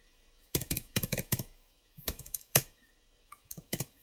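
Keystrokes on a computer keyboard: a quick run of taps about a second in, a second short run a little past two seconds, then a few scattered taps.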